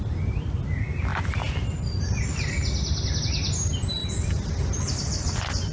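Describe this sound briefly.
Several wild songbirds singing: repeated high trills and chirps, some close and some farther off, over a steady low rumble.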